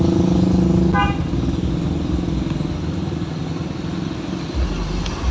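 A motorcycle engine running as it passes uphill, fading out about half a second in, with one short horn toot just after. A low car-engine rumble then builds as cars climb the slope.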